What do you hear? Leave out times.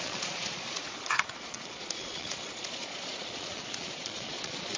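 Model freight train of open wagons rolling past behind a model diesel locomotive: a steady rushing noise from the wheels on the track.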